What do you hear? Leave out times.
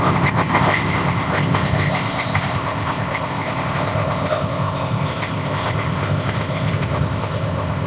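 A stainless-steel Blaze Machinery high-speed wet grinder (chutney machine) runs steadily with a constant hum. Its spinning blade grinds whole tomatoes into a liquid paste.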